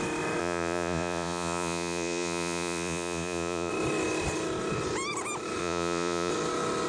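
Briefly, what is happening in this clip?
Yamaha Enticer snowmobile's two-stroke engine running at a steady speed.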